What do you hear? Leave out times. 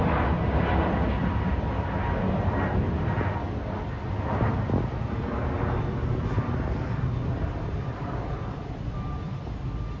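Boeing 737 MAX 9 jet airliner flying overhead: its CFM LEAP-1B turbofans make a steady rumble with a faint whine that falls slightly in pitch, fading slowly as the plane moves away.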